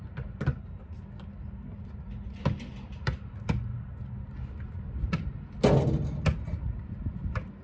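Basketball bouncing on asphalt in scattered, irregular thuds, with a louder, longer bang about five and a half seconds in, over a steady low rumble.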